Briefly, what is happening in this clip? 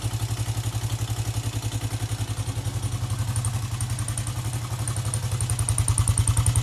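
2005 Honda Foreman 500 ES single-cylinder ATV engine running steadily.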